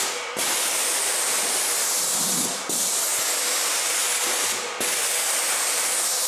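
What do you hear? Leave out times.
Airless paint sprayer with a large 515 tip spraying a door.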